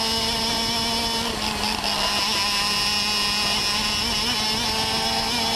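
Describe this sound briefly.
Parilla two-stroke kart engine at racing speed, recorded on board.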